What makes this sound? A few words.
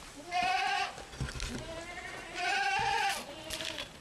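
goat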